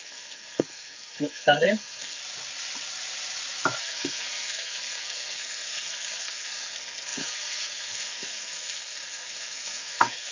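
Chicken pieces sizzling in a hot frying pan, the sizzle growing louder about two seconds in once squeezed ginger goes in. A wooden spoon stirs the pan, knocking against it now and then.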